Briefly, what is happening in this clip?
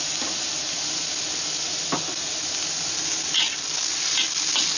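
Sliced bitter gourd and garlic sizzling in oil in a wok while a spatula stirs and scrapes.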